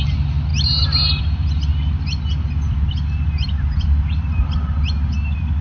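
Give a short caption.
Small birds chirping.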